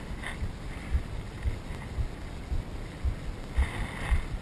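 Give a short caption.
Irregular low rumbling of wind and handling on a GoPro's microphone.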